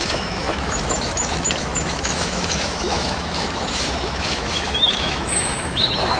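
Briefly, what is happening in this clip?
Woodland birds singing: many short chirps and whistles.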